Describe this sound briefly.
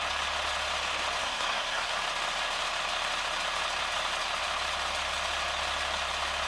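1993 International 8100 dump truck's diesel engine idling steadily.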